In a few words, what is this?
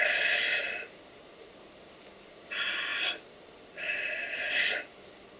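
model steam engine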